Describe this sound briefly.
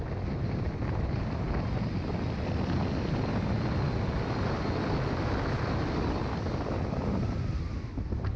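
Wind buffeting the microphone of a body-mounted camera on a fast descent of a ski slope, with the hiss and scrape of sliding over packed, chopped-up snow.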